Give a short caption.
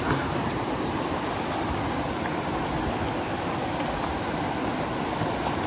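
Steady rushing of river rapids.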